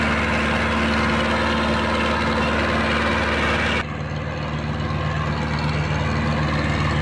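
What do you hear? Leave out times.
Powertrac Euro 60 tractor's diesel engine running steadily under load while pulling a disc harrow.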